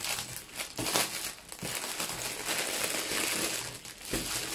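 Clear plastic packaging crinkling in irregular rustles as a rolled bundle of small bagged diamond-painting drills is pulled out of its bag and handled.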